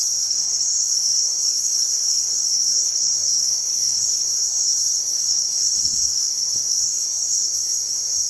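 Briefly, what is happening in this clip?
Cicada singing.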